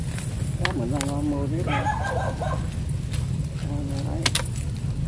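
Brief spoken sounds from people close by: three short voiced stretches, the middle one higher, over a steady low hum, with a few light clicks.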